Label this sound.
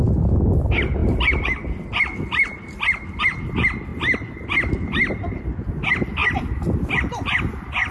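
dog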